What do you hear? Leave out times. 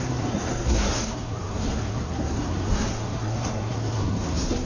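Route bus heard from inside the cabin, its engine and drivetrain running with road noise as it slows and pulls in to a stop.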